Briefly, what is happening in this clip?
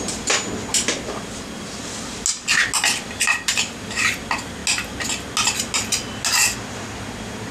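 Kitchen utensils clinking and tapping in a plastic mixing bowl as dosa batter is poured out of a cup, with a wire whisk lying in the bowl.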